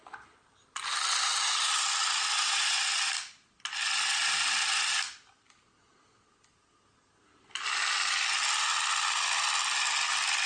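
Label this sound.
film camera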